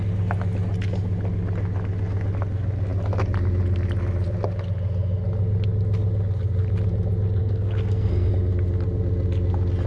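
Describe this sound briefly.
Lifted Ram 1500 pickup's engine running at a low, steady rumble as the truck crawls slowly up a rocky trail, with scattered clicks and crunches of stones under its mud-terrain tyres.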